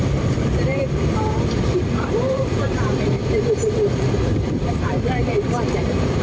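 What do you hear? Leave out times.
Steady engine and road noise inside an open-sided passenger vehicle on the move, with people's voices talking over it.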